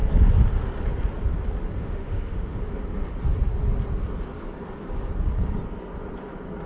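Wind buffeting the microphone in irregular gusts, with a faint steady hum underneath; the buffeting eases off about five and a half seconds in.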